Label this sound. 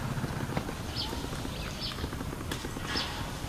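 bird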